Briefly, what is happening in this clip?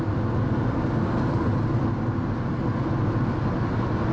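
Steady in-cabin drone of a Mercedes-Benz car cruising on a highway: tyre and engine rumble, heaviest in the low end, holding even throughout.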